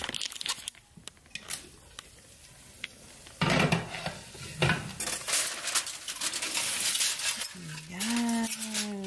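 A few light clinks and knocks, then aluminium foil crinkling and rustling as a foil-covered dish is handled. Near the end a woman's voice draws out a vowel.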